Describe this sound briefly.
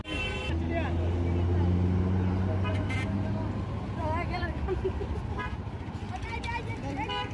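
Roadside traffic with voices talking over it.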